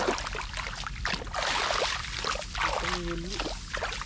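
Shallow water splashing and sloshing in quick irregular strokes, as fish are caught by hand in a rain-flooded field. A brief low pitched sound comes a little after three seconds in.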